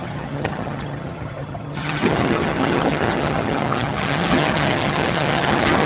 Saltdean, East Sussex, UK - Saltdean rockpool with tide coming in
Recording from a rockpool just as the tide was starting to come back in. Water was running down a channel between the rocks and with each wave bubbles of air escaped from under rocks and seaweed.